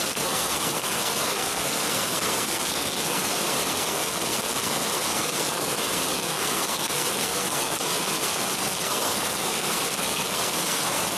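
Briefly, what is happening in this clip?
Steady rain falling: an even hiss of many drops that holds at one level throughout, with a brief louder drop now and then.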